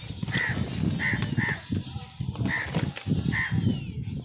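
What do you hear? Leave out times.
Crows cawing: about eight short caws at irregular intervals, over a continuous low background noise.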